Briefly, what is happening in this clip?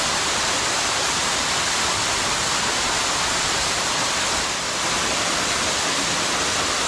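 Waterfall.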